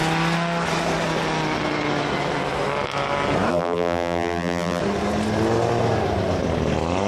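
Audi Sport Quattro S1 E2's turbocharged 2.1-litre inline five-cylinder engine revving and accelerating, its pitch rising and falling through shifts and throttle blips. A sharp crack comes about two and a half seconds in, and a rev climbs and falls back near the end.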